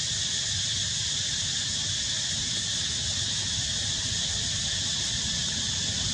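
Steady, high-pitched insect chorus, unchanging throughout, with a low rumble underneath.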